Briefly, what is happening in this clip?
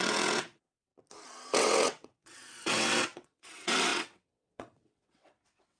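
Drill with a countersink bit boring pilot holes into a plywood top.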